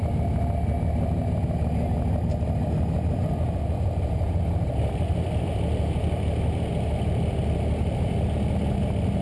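Pickup truck engine idling steadily at close range, through the exhaust stack that rises out of the truck's bed.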